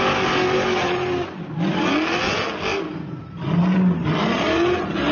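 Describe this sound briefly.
Pontiac Trans Am engine revving hard through a burnout and donuts, tyres spinning and squealing. The engine pitch rises and falls over and over.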